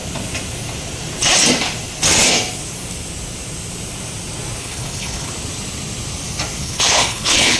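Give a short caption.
Pneumatic impact wrench run in short bursts against bolts on a car's underside.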